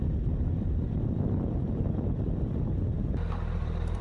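BMW S1000RR's inline-four engine running as the motorcycle rolls slowly along a street, heard as a dense low rumble. Near the end it settles to a steady, even idle as the bike comes to a stop.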